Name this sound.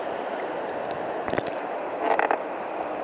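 river water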